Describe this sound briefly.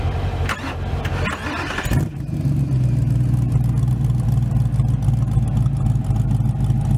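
Loud sports-car engines and exhausts. First a Ford Mustang accelerates hard, its engine note climbing with gear changes.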